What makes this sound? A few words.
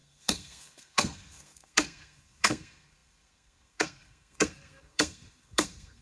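hammer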